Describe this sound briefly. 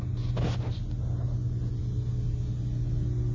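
Ship's engine-room diesel machinery running: a loud, steady low drone.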